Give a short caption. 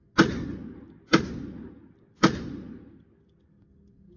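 Kel-Tec PMR-30 pistol firing .22 Winchester Magnum Federal Champion 40-grain full metal jacket rounds.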